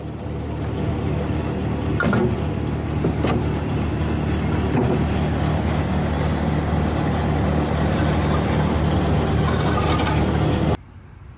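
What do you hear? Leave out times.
An engine running steadily with a few sharp knocks over it.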